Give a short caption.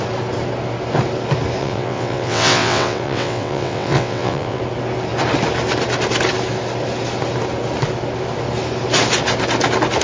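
Kitchen towels being hand-washed in a sink of soapy water by rubber-gloved hands: irregular swishing, rubbing and splashing, over a steady low hum.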